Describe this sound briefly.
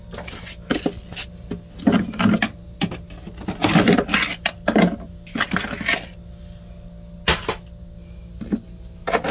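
Frost being scraped and chipped off the inside walls and floor of a freezer with a thin metal tool and gloved fingers: irregular runs of scratchy, crunching strokes with short pauses between them, over a steady faint hum.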